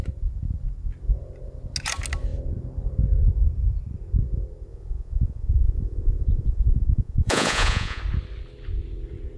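A single shot from a muzzle-braked bolt-action rifle about seven and a half seconds in: a sharp blast with a long echoing tail. Two short rattling clicks come earlier, near the start and about two seconds in, over a low rumble that runs throughout.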